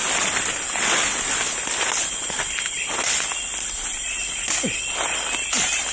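Footsteps pushing through undergrowth, with irregular sharp snaps and cracks, the loudest about two seconds in. Under them runs a steady high insect buzz.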